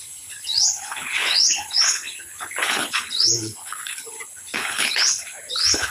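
A bird chirping over and over, short high chirps about once a second, with soft scraping from hands working soil in a plant pot.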